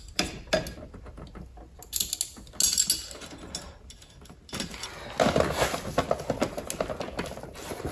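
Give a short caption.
Clicks and rattles of a steel exposed-work cover and receptacle being fitted onto a metal 4x4 electrical box.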